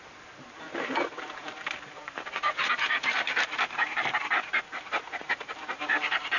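A dog panting in quick, short breaths, starting about two seconds in.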